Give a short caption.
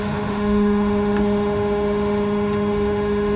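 Heil 5000 rear loader garbage truck running its hydraulic packer.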